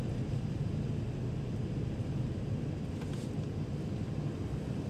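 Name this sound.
car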